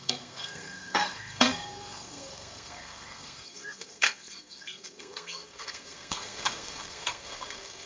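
Chopped garlic and spring onion frying in oil in a thin metal wok with a light sizzle, broken by several sharp taps and scrapes of a spatula against the wok as it is stirred.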